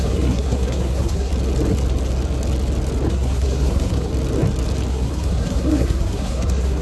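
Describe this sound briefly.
Steady road noise inside a car's cabin at highway speed on a wet road, mostly a low rumble of tyres and engine, with rain on the car.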